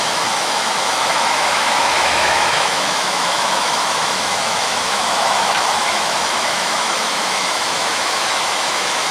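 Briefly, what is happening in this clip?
Steady, even hiss of outdoor background noise with no distinct events.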